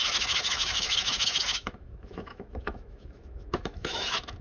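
A diamond plate scraped rapidly back and forth over a phone's glass screen, a gritty rasping that roughs the glass up into a sharpening surface. The scraping stops about two seconds in, leaves a quieter gap with a few light clicks, and starts again near the end.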